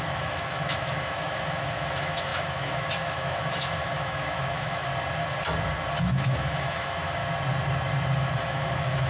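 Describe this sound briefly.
Lennox SLP98UHV gas furnace's multi-speed draft inducer running steadily at about 70 percent speed during the pre-purge, a hum with several fixed tones.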